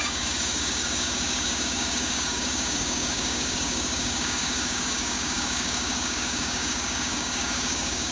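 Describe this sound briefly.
Large sawmill band saw running steadily while a board of waru wood is ripped against its fence, a constant loud machine drone with a low pulsing underneath.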